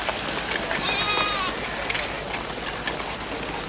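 A single wavering bleat from livestock, about a second in and lasting under a second, faint over light background noise.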